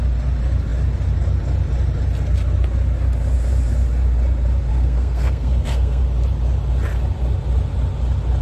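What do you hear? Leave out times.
Heavy diesel truck engine idling with a steady low rumble, a few light clicks over it.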